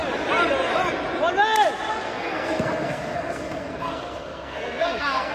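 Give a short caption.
Players and spectators shouting across a large, echoing sports hall, with the occasional thud of a futsal ball being kicked and bouncing on the concrete court.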